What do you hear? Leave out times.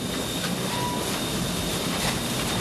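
Small narrow-gauge steam locomotive of the sugarcane train running: a steady low running noise with steam hiss and rail sounds.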